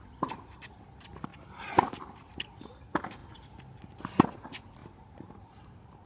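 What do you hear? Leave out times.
Tennis ball struck by racket strings in a baseline rally.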